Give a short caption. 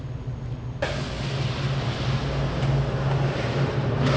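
Walk-in cooler's ceiling refrigeration unit running.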